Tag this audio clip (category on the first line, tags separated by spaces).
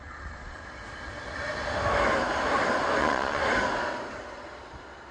Soundscapes > Urban
Field-recording Railway Tram